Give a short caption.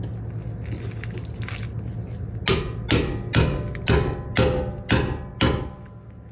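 Hammer blows ringing on a steel pickle-fork tie rod end separator wedged between a John Deere 5320's tie rod end and steering knuckle, driving the joint apart.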